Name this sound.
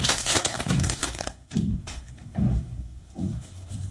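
foil wrapper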